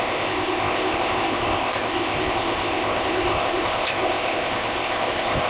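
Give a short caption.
ATC CNC router humming steadily as it runs its automatic tool-length calibration, with a few faint steady tones. Three sharp clicks.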